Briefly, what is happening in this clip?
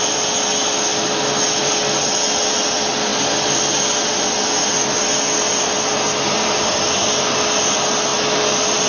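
High-pressure washer's machine humming steadily.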